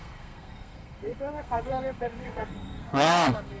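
Steady low rumble of motorcycles and other vehicles in a stopped highway traffic jam, with people talking nearby and one man's voice loud just after three seconds in.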